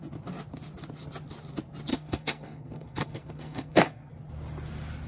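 Scissor blade slitting and scraping along the packing tape of a cardboard box: a run of short scratches and taps, with one sharp, louder click about three and a half seconds in.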